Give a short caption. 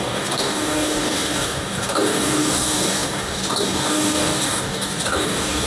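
Collar knitting machine running.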